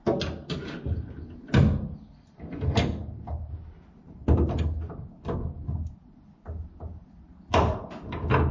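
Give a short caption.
A hand tool working a brass pipe fitting on a steel hull.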